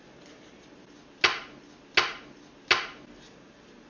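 Three sharp, evenly spaced strikes about three-quarters of a second apart, each ringing off briefly.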